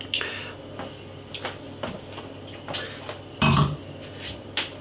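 A stemmed beer glass set down on a kitchen worktop, a single knock about three and a half seconds in, with a few small clicks before it.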